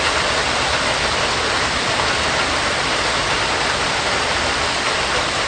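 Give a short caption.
Steady rain from a hurricane, heard as an even, continuous hiss without distinct drops.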